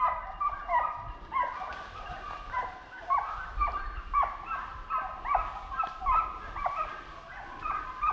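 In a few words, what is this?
gunshots and dogs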